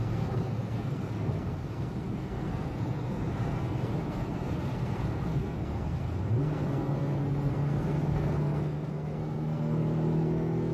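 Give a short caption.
Toyota MR2's mid-mounted engine and tyre and road noise, heard from inside the cabin while driving.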